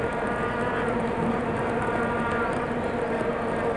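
Vuvuzelas in the stadium stands, several horns overlapping into a steady, buzzing drone over crowd noise.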